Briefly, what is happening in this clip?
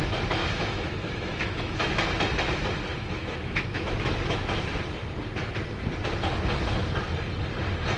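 Freight cars rolling steadily across a steel girder railway bridge: a continuous heavy rumble of wheels on rail, with repeated clicks as the wheel sets pass over the rail joints.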